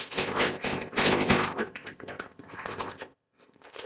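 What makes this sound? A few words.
toothbrush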